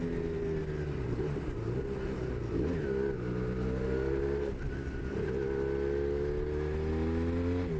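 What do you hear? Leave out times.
Braaap Moto4 motorcycle engine pulling through the gears: its pitch climbs and drops back several times as it shifts up.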